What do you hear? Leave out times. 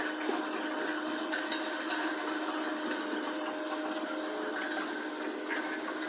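ROPA sugar-beet cleaning loader running steadily as it draws sugar beets from a clamp into its pickup. Its machinery keeps up an even noise with a steady hum at several pitches.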